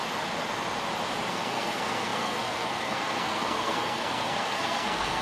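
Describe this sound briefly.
Idling fire engines and passing freeway traffic: a steady hum of diesel engines and road noise.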